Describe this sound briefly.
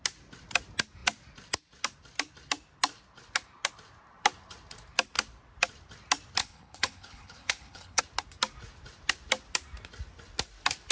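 6 mm BBs from an airsoft carbine striking a paper target on a wooden pallet.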